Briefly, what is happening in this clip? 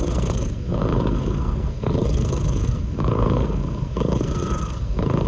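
Domestic long-haired tabby cat purring steadily.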